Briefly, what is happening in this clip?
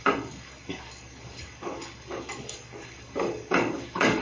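Silicone spatula stirring strawberry jam in a pan, the sugar already dissolved into the fruit.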